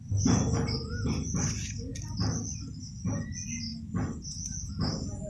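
Crickets chirring steadily in the background, with a few short bird chirps. Soft rustling about once a second comes from hands stuffing coarse ground spice into small slit brinjals. The sound drops out for a moment at the very start.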